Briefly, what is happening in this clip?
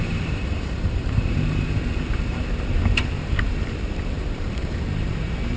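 Jeep Wrangler JK engine running at low revs while crawling over rocks, with several short throttle blips that rise in pitch.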